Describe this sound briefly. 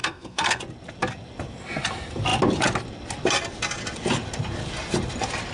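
Rusty steel lower control arm of a Honda Accord being wiggled and worked free of the subframe and suspension by hand: a string of irregular metallic clanks and knocks.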